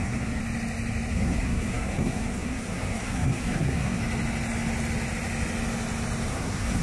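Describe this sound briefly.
Steady hum of running site machinery holding one even tone, with wind rumbling on the microphone and a few soft knocks.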